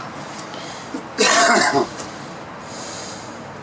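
A person coughing: a short run of coughs lasting about half a second, about one and a half seconds in.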